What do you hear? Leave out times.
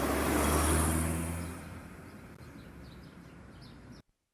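Street traffic: a motor vehicle passes.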